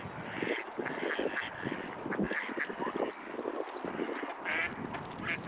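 Mallards quacking in short, separate calls, coming thicker near the end.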